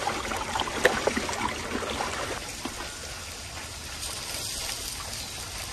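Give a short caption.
A cleaver chopping through raw chicken on a wooden cutting board.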